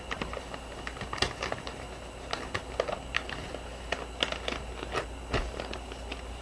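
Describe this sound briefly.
A sheet of paper being folded and creased by hand into a paper airplane: irregular rustling and crinkling with short sharp crackles as the folds are pressed down.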